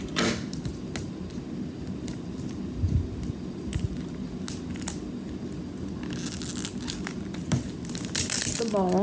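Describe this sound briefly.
Thin plastic wrapping being cut and picked off a hard plastic capsule ball: scattered sharp clicks and snips.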